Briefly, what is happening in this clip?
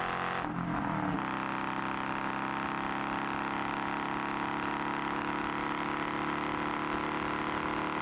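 2012 Dodge Challenger R/T's 5.7-litre Hemi V8 through a Zoomers aftermarket exhaust, heard from inside the cabin, accelerating through the gears of its six-speed manual.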